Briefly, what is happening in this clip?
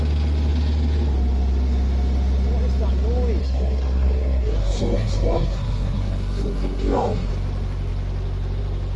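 Narrowboat's inboard diesel engine running steadily under way, a loud, deep, even drone.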